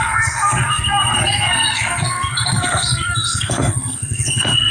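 Wild birds calling: a run of short high notes and two held, whistle-like notes, one about a second in and one near the end. A sharp knock near the end of the fourth second is the loudest moment.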